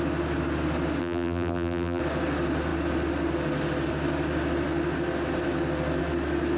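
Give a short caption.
Self-propelled modular transporter's diesel power pack running steadily as the heavily loaded multi-axle trailer creeps forward on its hydraulic drive. The sound is an even, unbroken drone with a low hum and a steady higher whine over it.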